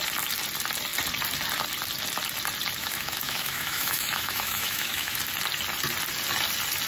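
Chicken pieces frying in hot garlic butter in a cast-iron skillet: a steady sizzle with many small pops and crackles as they are laid in.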